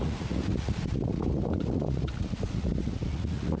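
Wind buffeting the camera microphone outdoors, a low, uneven rushing noise with small gusts and handling bumps.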